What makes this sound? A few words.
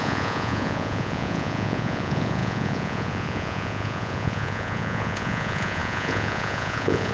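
traffic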